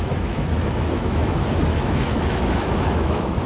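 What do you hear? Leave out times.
Double-stack container cars of a CN intermodal freight train rolling past.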